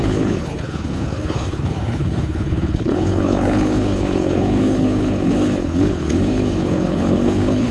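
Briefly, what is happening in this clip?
Yamaha 250F dirt bike's single-cylinder four-stroke engine under way, its note rising and falling continually as the throttle is worked over the rough trail.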